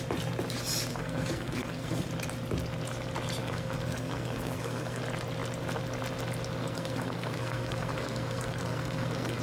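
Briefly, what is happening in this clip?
A wooden spatula stirring chunks of squash and other vegetables in coconut milk in a stainless-steel pot, with scrapes and light knocks against the pot.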